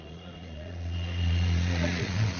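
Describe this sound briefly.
A motor vehicle going by on the street.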